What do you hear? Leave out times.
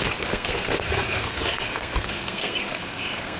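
Outdoor rural ambience: a few short bird chirps over a steady hiss, with scattered light clicks and rustles.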